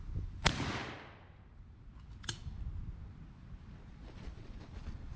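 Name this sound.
shotgun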